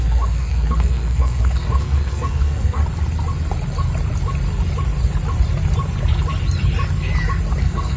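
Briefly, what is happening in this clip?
White-breasted waterhen (ruak-ruak) calls.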